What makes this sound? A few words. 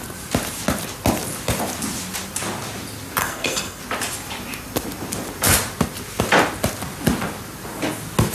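hand slaps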